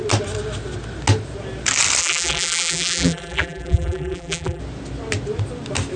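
Trading-card packaging being handled: scattered light taps and clicks, then a loud crinkling tear of foil or wrapper lasting a little over a second, about one and a half seconds in.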